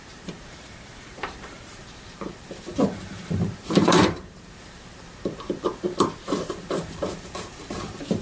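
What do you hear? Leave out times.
Small screwdriver working the steel saw nuts on a wooden hand-saw handle: light clicks and scrapes of the blade in the screw slots as the nuts are tightened, with scattered knocks of metal on wood.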